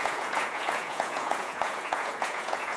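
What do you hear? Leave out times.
Audience applauding: many hands clapping together in a loud, steady, dense clatter.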